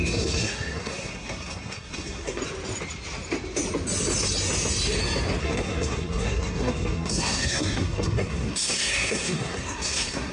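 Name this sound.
freight train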